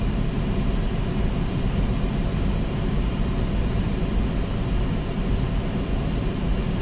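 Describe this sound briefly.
Steady drone of running machinery, heavy and low with several constant tones over it, unchanging throughout.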